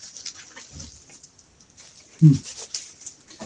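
A cardboard knife box being opened and handled: scratchy rustling and scraping of paperboard. A little past halfway there is a brief low hum-like sound that falls in pitch, followed by a few light clicks.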